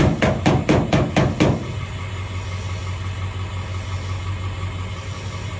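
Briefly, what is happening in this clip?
Irrigation pump motor running with a steady low hum. Short runs of sharp clicks cut through it.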